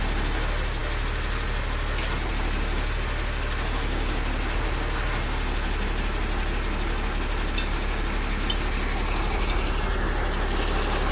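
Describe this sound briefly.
Heavy diesel engine idling steadily with a deep, even hum.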